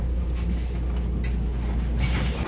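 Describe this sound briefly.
Inside a Solaris Urbino 18 III articulated city bus: heavy engine and road rumble, settling into a steady low engine drone as the bus slows.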